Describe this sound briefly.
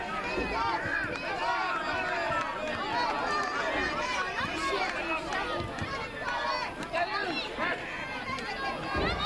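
Many overlapping children's voices calling and shouting across a football pitch during play, with no single clear speaker.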